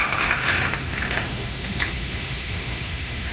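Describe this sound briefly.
Orange soda poured from a plastic bottle into a glass with ice.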